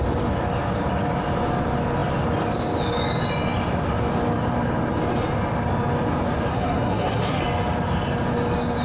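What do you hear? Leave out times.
Woodland songbirds singing.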